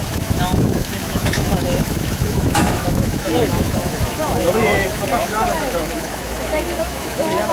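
Wind rumbling on the microphone, with indistinct voices talking about halfway through and again near the end, and a single sharp click about two and a half seconds in.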